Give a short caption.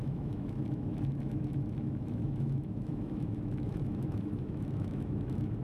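A car driving at steady speed, heard from inside the cabin: an even low hum of engine and tyres on the road, with no change in pace.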